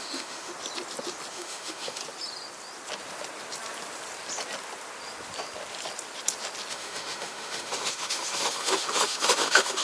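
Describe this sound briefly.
Knife filleting a large blue grouper on a folding table: scattered clicks.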